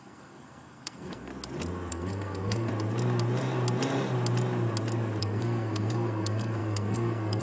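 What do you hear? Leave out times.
Car engine revved by foot on the gas pedal, heard from the driver's footwell.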